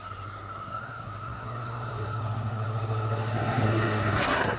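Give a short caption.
Indian Railways express passenger train approaching and passing at speed.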